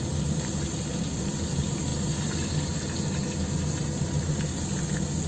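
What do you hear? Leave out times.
Hot oil sizzling steadily as fish-paste-stuffed green chillies deep-fry in a small pot.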